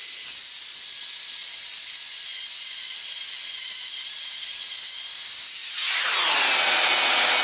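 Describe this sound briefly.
A drill press motor whines steadily while it drills a thin metal strip.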